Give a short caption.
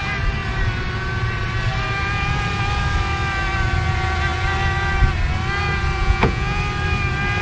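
DJI Mini quadcopter drone hovering, its propellers giving a steady whine that dips and wavers in pitch a few times as it adjusts.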